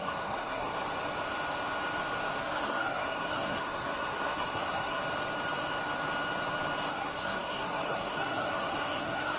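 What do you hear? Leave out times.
A NovaBus RTS-06 transit bus's Detroit Diesel Series 50 four-cylinder diesel engine running steadily, heard from inside the bus, with a steady high whine over the engine noise.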